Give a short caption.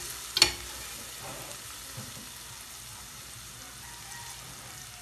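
Chopped onion and tomato sizzling in a stainless steel pan, with a metal slotted spatula scraping and clacking against the pan as they are stirred.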